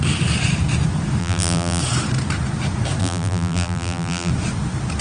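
Felt-tip marker drawing on paper: faint, irregular strokes of the tip across the sheet, over a low steady background hum.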